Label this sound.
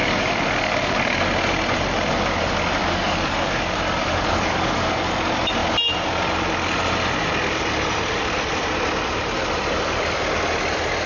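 tractor engine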